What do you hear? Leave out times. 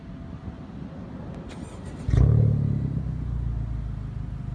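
Honda Civic Type R FK8's turbocharged 2.0-litre four-cylinder, breathing through an Fi Exhaust catless downpipe and valved cat-back with triple tips.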